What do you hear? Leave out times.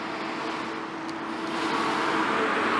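Heavy dump trucks' engines and tyres growing steadily louder as they approach and pass.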